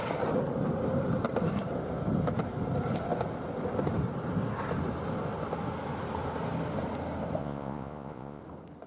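Street traffic: vehicles, among them a box truck, driving past with a steady rumble of tyres and engines and scattered rattling clicks, fading out near the end.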